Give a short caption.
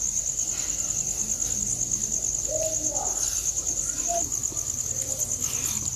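Crickets chirping in one steady, high-pitched, pulsing trill.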